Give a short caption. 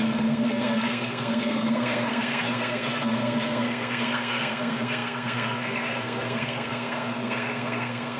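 A 1958 Standard compact toilet flushing.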